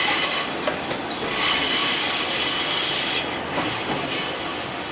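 Train's steel wheels squealing on the curved track through the points, in several high-pitched bursts, the longest lasting about two seconds in the middle, over the rumble of the train running.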